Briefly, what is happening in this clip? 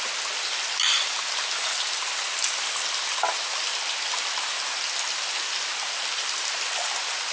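Steady rain falling, with a few sharp clicks standing out.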